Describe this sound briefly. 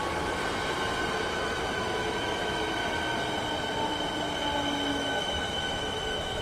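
Siemens Nexas electric multiple unit slowing into the platform and stopping: a rumble of wheels on track under a whine of several tones that fall slowly in pitch as it brakes.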